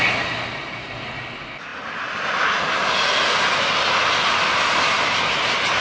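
TGV high-speed train passing at speed: a steady rushing of air and running gear with no distinct tones. The sound dies away over the first second or two, then, after a cut, a second pass swells up about two and a half seconds in and holds steady.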